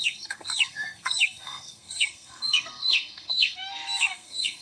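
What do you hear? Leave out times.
A feeding poultry flock calling: a steady run of high, falling peeps from young poultry, with lower clucking calls among them.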